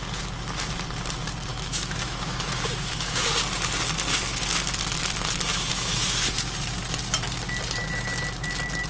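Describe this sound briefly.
Beaten egg sizzling in a nonstick frying pan while a rolled omelette (tamagoyaki) is turned and pressed with a plastic slotted spatula.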